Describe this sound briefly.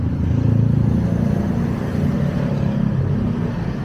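Road traffic on a town street: cars go by steadily.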